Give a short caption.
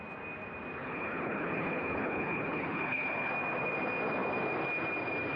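Boeing 747-400's four jet engines as it climbs out after takeoff.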